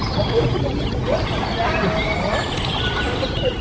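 Outdoor ambience of many small birds chirping, mixed with a murmur of people's voices and a steady low rumble.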